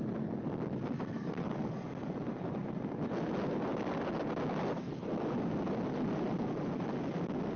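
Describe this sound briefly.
LAV-25 eight-wheeled armored vehicle driving fast on a dirt road, heard from the open turret hatch: its diesel engine running hard under load.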